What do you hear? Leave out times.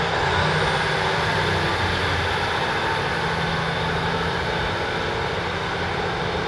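Diesel multiple unit's engine running hard.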